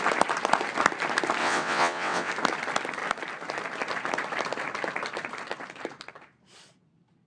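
Audience applauding, with one person clapping right beside the microphone. The applause tapers off about six and a half seconds in, and the sound then cuts to complete silence.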